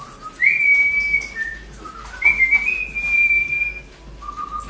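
A person whistling a slow tune of long, steady high notes, each starting with a slight upward slide, alternating with lower notes; a long lower note is held near the end.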